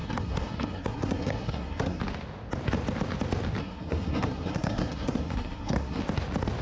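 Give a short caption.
Vedikkettu fireworks display: a dense, continuous barrage of firework bangs and cracks, overlapping with barely a gap and easing only briefly a few times.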